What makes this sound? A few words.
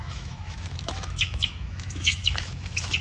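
animal calls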